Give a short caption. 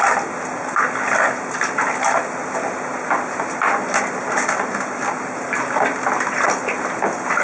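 Hands swishing and splashing soapy water in a plastic tub while scrubbing a pigeon: a stream of small, irregular splashes and drips.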